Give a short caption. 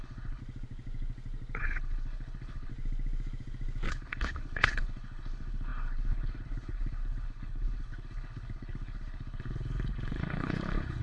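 125cc pit bike engine being ridden hard, its revs rising and falling as the throttle is worked.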